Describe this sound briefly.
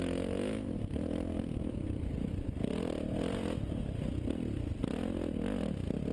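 Dirt bike engine ridden hard, revving up and down with the throttle, with clatter and knocks from the bike over the rough sandy trail.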